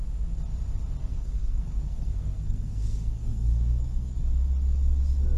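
Cabin rumble of a Suzuki Every kei van on the move: its small three-cylinder engine humming under steady road and tyre noise. The engine hum changes note about four seconds in and the low rumble grows stronger.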